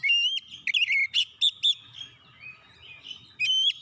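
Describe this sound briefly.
Oriental magpie-robin (kacer) singing.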